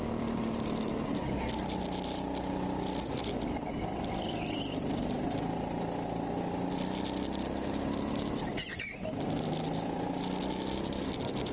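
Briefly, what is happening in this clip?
Go-kart engine running at racing pace, its pitch rising and falling over and over as the kart speeds up and slows for corners.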